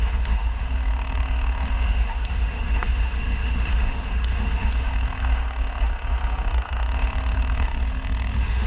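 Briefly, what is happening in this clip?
Mountain bike descending a dirt singletrack, heard from a helmet-mounted camera. Wind buffets the microphone with a heavy low rumble, and the tyres run over dirt with scattered clicks and knocks from the bike.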